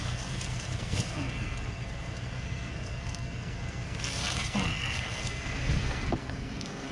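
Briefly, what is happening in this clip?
Heavy tow truck's engine idling steadily, with a few sharp knocks and rustles of handling and movement through dry leaves.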